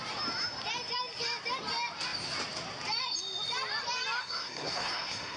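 Young children playing on a playground slide: repeated high-pitched squeals and excited chatter in short bursts.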